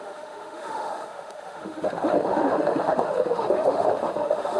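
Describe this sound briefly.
Scuba diver breathing through a regulator, heard underwater. Each breath is a short high hiss on the inhale.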